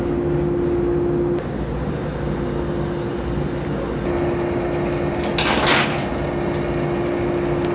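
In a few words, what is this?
crane hoist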